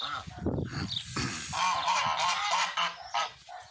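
A flock of Linda geese honking, several birds calling over one another without a break, easing off near the end.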